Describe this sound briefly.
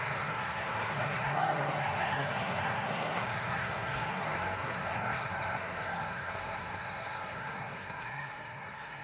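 Large John Deere tractor's diesel engine running steadily under load as it pulls a disc harrow.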